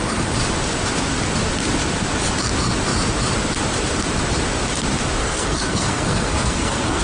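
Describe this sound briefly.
Fine-tipped pen scratching and tapping on paper in short, quick strokes as small stars and lines are drawn; faint, with a few sharper ticks scattered through.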